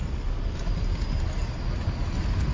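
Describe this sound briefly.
Road traffic heard from a moving bicycle, over a steady low rumble of wind and road noise. Vehicles swell past and fade a few times.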